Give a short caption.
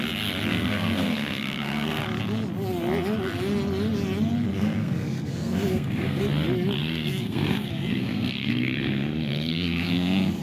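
Several motocross dirt bikes racing, their engines revving up and down over and over as the riders accelerate, shift and back off through corners and jumps.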